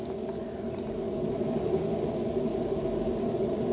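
A steady low hum with a faint whir, unchanging throughout: continuous background machine noise in the room.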